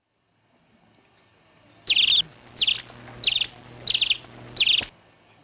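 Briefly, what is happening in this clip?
Sparrows chirping.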